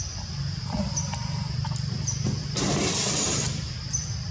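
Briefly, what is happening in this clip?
Outdoor background sound.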